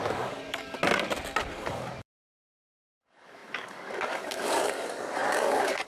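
Skateboard on a concrete skatepark: urethane wheels rolling with several sharp clacks of the board about half a second in. The sound cuts to dead silence for about a second. It then comes back as rolling that builds into a rough scrape of the board on the bowl's coping.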